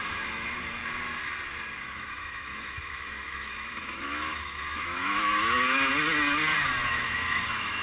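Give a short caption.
Two-stroke dirt bike engine heard from on the bike, revving up and down repeatedly as it is ridden along a dirt trail, with louder bursts of throttle.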